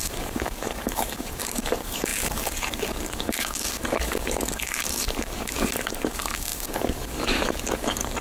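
Close-miked chewing and mouth sounds of a person eating soft layered sponge cake with cream frosting: a steady run of small wet clicks and smacks. A fork scoops up a bite about three seconds in.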